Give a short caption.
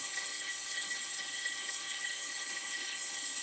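Tool and cutter grinder running steadily, its fine-grit wheel taking very light grinding passes along the cutting edges of a milling cutter's teeth.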